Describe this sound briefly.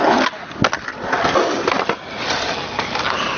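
Skateboard wheels rolling on concrete, with trucks grinding along a metal rail and coping and sharp clacks as the board pops and lands. The sound breaks off abruptly a few times between takes.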